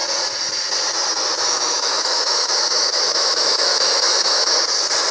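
Spirit box, a handheld radio scanner, giving out a steady hiss of radio static.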